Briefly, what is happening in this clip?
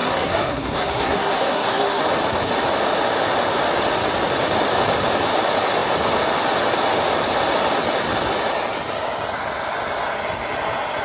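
Handheld gas blowtorch flame hissing steadily as it heats a seized lower ball joint taper.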